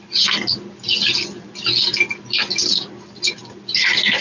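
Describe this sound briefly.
Silicone spatula stirring thick, wet cupcake batter with chopped pecans in a glass mixing bowl: soft wet squelches and scrapes in uneven strokes with short pauses between them.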